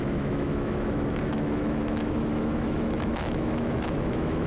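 Aprilia RS457's parallel-twin engine running at a steady cruising speed on its stock exhaust, under heavy wind rush on the microphone with a few brief buffets.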